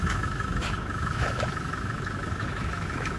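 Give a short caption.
Pickup truck engine running steadily.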